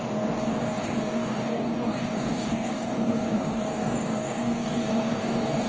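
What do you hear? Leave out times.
JCB 3DX backhoe loader's diesel engine and hydraulics running steadily as the backhoe arm digs, heard from inside the operator's cab, with a steady whine over the engine hum. A few sharp knocks come through at scattered moments.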